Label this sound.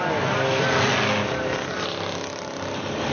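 race car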